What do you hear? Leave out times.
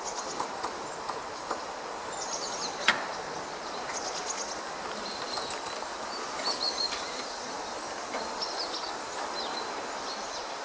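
White-backed woodpecker pecking at a tree trunk: scattered single sharp knocks at irregular intervals. Small birds chirp and sing throughout over a steady outdoor background.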